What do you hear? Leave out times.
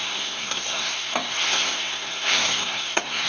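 Egg curry sizzling in a metal kadai, with a steady hiss. A metal spatula stirs it and clicks and scrapes against the pan now and then.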